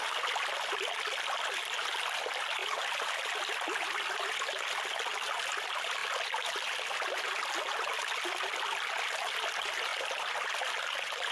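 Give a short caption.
Shallow rocky stream flowing, a steady rush and babble of water.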